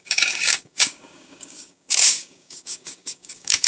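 Clicks and scrapes of a field-stripped Glock 20's slide and recoil spring assembly being handled and slid onto its frame. It is a string of short clicks with a few brief scraping sounds, the loudest clacks near the end.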